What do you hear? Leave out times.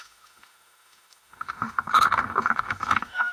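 Handling noise on a gun-mounted action camera as the player moves through dry grass.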